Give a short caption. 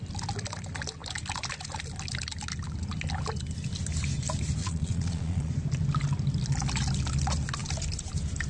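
Hands scooping, squeezing and swishing crumbled sand-and-cement chunks in a basin of water, with water sloshing, pouring and dribbling back off the hands in irregular splashes.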